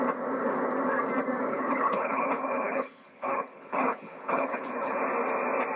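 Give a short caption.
Receiver audio from a Yaesu FT-757GX HF transceiver: band noise and static through the narrow sideband receive filter, with faint snatches of signals, as the set is tuned across the 20-metre band.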